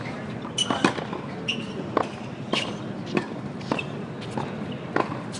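Tennis balls struck by rackets and bouncing on a hard court during a practice rally: a series of sharp pops, about two a second.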